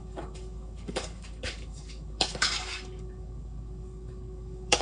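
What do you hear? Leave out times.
Kitchen utensils and dishes clinking and knocking now and then, with two stretches of soft hiss, while eggs, powdered milk and sugar are readied for French toast batter. A faint steady hum runs underneath.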